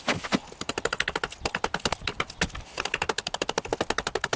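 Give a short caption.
Carving hatchet, a Hultafors Bruks, chopping into a green trembling aspen spoon blank held upright on a log chopping block.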